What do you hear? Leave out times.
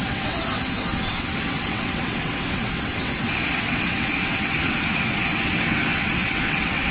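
Snack pellet extruder production line running: a steady mechanical whir of motors and drives with a constant high whine.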